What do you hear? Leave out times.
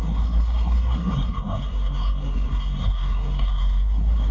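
Go-kart engines running at speed close up, with a heavy low rumble and engine pitch rising and falling, plus a few brief knocks.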